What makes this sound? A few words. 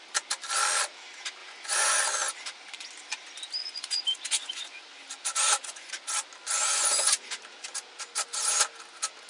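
drill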